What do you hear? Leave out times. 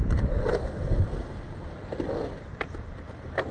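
Skateboard wheels rolling on concrete, a steady rumble that swells and fades as the board carves through the bowls. A dozen or so sharp clacks of the board and trucks on the concrete are spread through it.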